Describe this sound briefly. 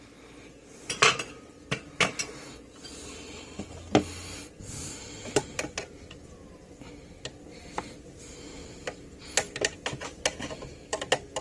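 Scattered sharp metallic clicks and taps from red-handled flush cutters working at a stray wire strand on a circuit board.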